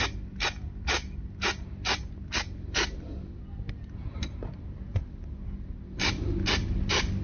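Aerosol spray-paint can sprayed in short, quick puffs of hiss, about two a second, laying a light first coat of touch-up paint. Seven puffs, a pause of about three seconds with a few faint ticks, then four more near the end.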